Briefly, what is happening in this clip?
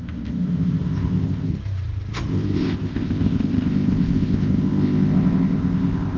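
Motor vehicle engine running close by.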